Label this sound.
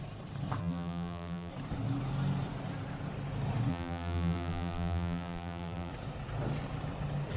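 van engine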